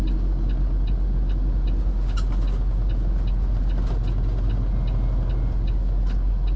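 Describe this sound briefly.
Semi-truck's diesel engine running under way, with road noise: a steady, loud low rumble and engine hum. A few light clicks and knocks come through it now and then.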